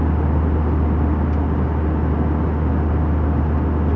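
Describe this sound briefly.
Airplane cabin noise in flight: a steady drone of engine and rushing air with a strong low hum underneath, unchanging throughout.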